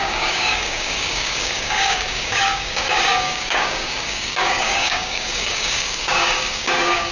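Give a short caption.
Vegetables sizzling in clarified butter on a Blackstone steel flat-top griddle, with the repeated clack and scrape of two metal spatulas tossing and chopping them against the griddle top at irregular intervals.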